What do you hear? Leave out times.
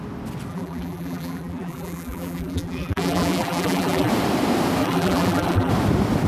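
Ocean surf breaking, with wind on the microphone.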